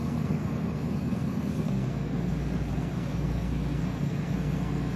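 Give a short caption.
Diesel engine of a JCB 3DX Super backhoe loader running steadily, heard from the operator's cab.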